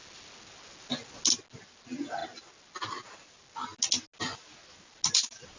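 Computer mouse clicks in quick pairs, three times, with near silence and faint soft sounds between them.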